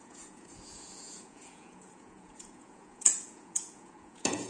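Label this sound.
plate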